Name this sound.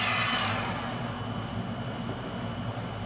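heat gun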